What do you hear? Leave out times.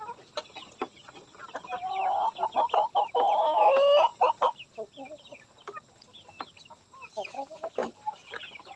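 Free-range chickens clucking and calling.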